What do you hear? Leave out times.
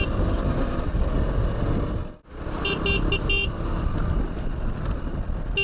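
Motorcycle engine revving up through the gears again and again while riding at speed, with wind and road noise on the microphone.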